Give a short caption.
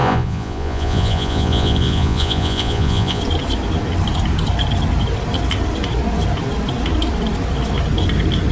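Small socket tool and metal nuts on the ignition-coil ground wires of a Volkswagen 1.4L turbo engine: a few sharp metal clicks early on.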